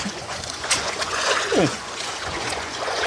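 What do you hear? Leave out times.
Sea water lapping and sloshing against the hull of a small fishing boat, with wind on the microphone and occasional knocks and rustles from handling on board.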